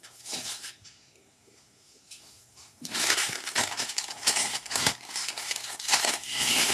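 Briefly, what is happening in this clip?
Crinkling of a clear cellophane bag as cardboard die-cut pieces are pulled out of it and the bag is handled.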